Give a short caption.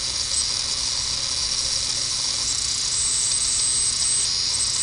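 Steady background hiss with a low hum underneath: room tone picked up by the recording microphone.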